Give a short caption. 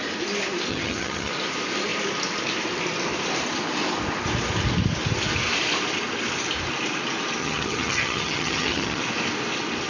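Steady gush of running liquid.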